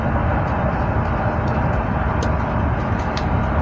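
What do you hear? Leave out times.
Steady rumble and rushing noise of a moving passenger train, heard from inside the carriage, with a few faint clicks scattered through it.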